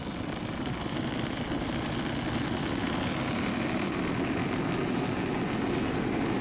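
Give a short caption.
Ikoma Cable funicular in motion: the haul cable running over the track pulleys as the car approaches, a steady rumbling whir that grows louder.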